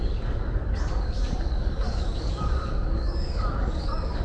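Many small birds chirping in the trees, short high arched calls overlapping several times a second, over a steady low background rumble.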